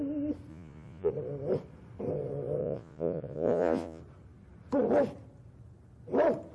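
Performer-voiced dog noises for a costumed muppet dog: a string of about six short pitched calls that bend up and down, as the dog squirms at the itch of a flea.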